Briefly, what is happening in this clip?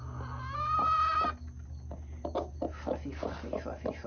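Broody hen calling.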